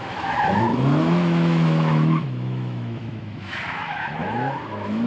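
Historic rally car engines revving hard as the cars pass on a wet road, the engine pitch climbing and then dropping abruptly about two seconds in. Another rising rev follows near the end, over a steady hiss of tyres on wet tarmac.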